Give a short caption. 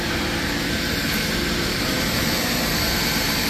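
Heavy crane engine running under load while hoisting a boat, with a steady low rumble.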